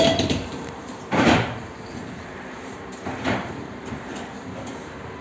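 Doors of a Tatra T5C5K tram working: a loud short clatter about one and a half seconds in and a softer one about two seconds later, over a steady low background. A steady warning tone cuts off right at the start.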